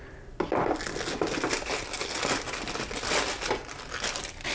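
Clear plastic wrapping crinkling and rustling as bicycle power pedals are unwrapped and handled, with irregular crackles throughout, loudest just under a second in.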